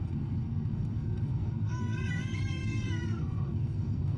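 Steady low rumble of cabin noise inside a jet airliner on its landing approach, with an infant crying over it: one wavering, rising-and-falling wail about two seconds in, lasting over a second, and another starting near the end.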